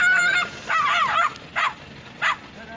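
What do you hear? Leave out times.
A dog whining.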